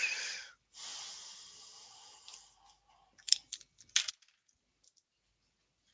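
Breath-like noise close to the microphone: a short noisy rush, then a long hiss that fades away. This is followed by a few sharp clicks about three and a half and four seconds in.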